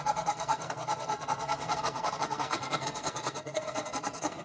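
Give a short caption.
Hacksaw cutting back and forth through a reddish wooden bar held in a metal vise, in rapid steady strokes, cutting the sides of a row of notches.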